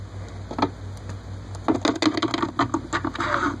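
Small plastic toy pieces handled close to the microphone: a single light click about a second in, then a run of light clicks and rustling through the second half.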